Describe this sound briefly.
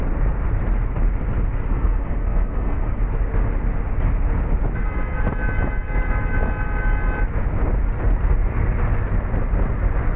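Inside the passenger cabin of a moving bus: loud, steady engine and road rumble.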